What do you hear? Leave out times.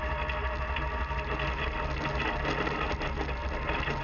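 Off-road kart's engine running steadily under way, with a steady whine and the noise of tyres rolling on a wet gravel track.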